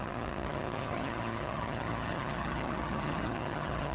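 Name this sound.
helicopter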